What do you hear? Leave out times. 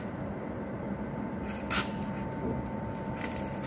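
Handling noise from hands shaping a dough figure on a styrofoam block: about five light clicks and taps.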